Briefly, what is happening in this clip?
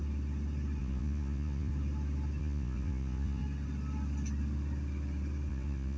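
Kubota L5018 tractor's diesel engine running steadily while it works a flooded rice paddy.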